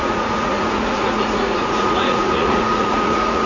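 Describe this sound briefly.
Tobu 10000-series electric train running between stations, heard inside the motor car above the main controller: a steady rumble from the running gear, with the air conditioning running and a thin steady high tone.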